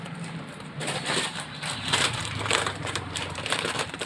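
Plastic packaging crinkling and rustling as hands rummage in a shopping bag and handle a plastic food pouch, a dense run of crackles starting about a second in.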